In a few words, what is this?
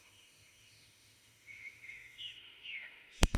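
bird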